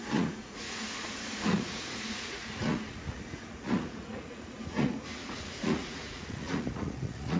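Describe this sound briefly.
LNER B12 4-6-0 steam locomotive pulling away from a standstill.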